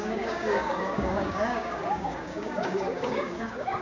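Many voices talking over one another in a large hall, an unbroken background chatter of workers, with a few light clicks in the second half.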